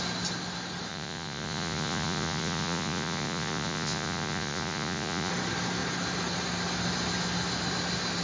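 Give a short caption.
KAI CC 201 diesel-electric locomotive standing with its engine idling, a steady low drone.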